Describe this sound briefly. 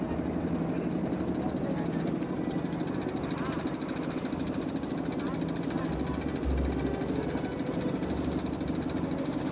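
Motorboat engine running steadily, heard from on board.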